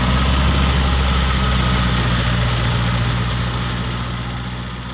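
Massey Ferguson 240 tractor's three-cylinder diesel engine running steadily, then fading away over the last couple of seconds.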